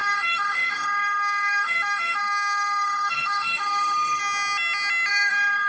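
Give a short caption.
Italian ambulance siren wailing loud and close as the Fiat Ducato ambulance passes on an emergency run.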